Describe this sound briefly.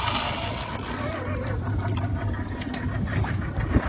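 Boat engine running steadily under a continuous wash of wind and water noise.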